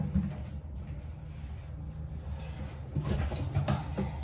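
A few light knocks and rustles about three seconds in as a cardboard box of stain-remover powder is reached for and handled, over a steady low hum.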